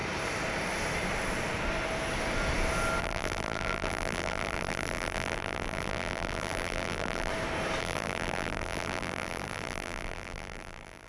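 Airbus A350-900's Rolls-Royce Trent XWB jet engines running at low power as the airliner rolls along after landing: a steady rumble with a faint steady whine, fading out near the end.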